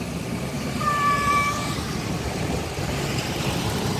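A cat gives one drawn-out meow of under a second, held at a level pitch, about a second in, over a steady low background rumble.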